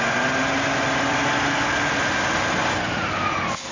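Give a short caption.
Spartan Gladiator fire engine's diesel engine idling steadily.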